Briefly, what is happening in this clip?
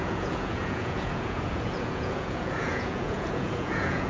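Crows cawing, about five short caws spread out over a steady background of street noise.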